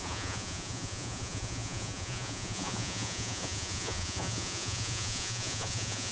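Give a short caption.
Raw ribeye steaks sizzling on hot gas-grill grates as they are laid on with tongs.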